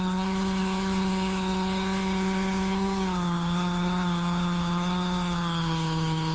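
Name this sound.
chainsaw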